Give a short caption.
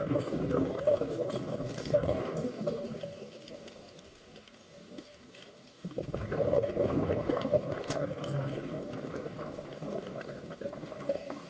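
Scuba diver's exhaled bubbles rushing out of the regulator underwater.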